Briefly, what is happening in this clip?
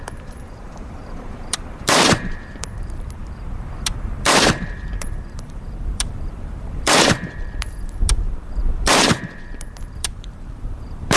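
AR-15 rifle firing 5.56 NATO rounds.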